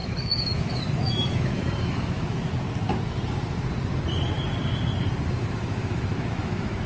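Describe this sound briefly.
Slow, congested road traffic of motorcycles, scooters, cars and a bus crawling past at close range, with engines running steadily.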